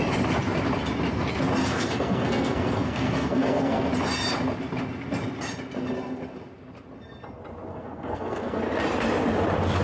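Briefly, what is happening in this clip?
A train running on rails.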